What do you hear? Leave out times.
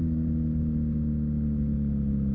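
BMW R NineT's boxer twin running through an Akrapovic slip-on exhaust under way.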